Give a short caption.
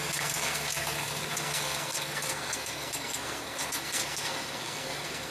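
Tractor engine running steadily while it drives a rotary grass tedder, with frequent clicks and rattles over the engine's hum.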